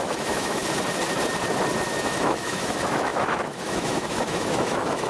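Mil Mi-171 twin-turbine helicopter hovering overhead: loud, steady rotor and turbine noise.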